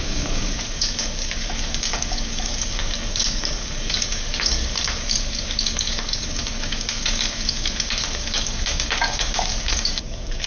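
Wild chive pancake frying in hot oil in a pan, sizzling steadily with many small crackling pops. The sizzle drops away about ten and a half seconds in, followed by a couple of sharp clicks.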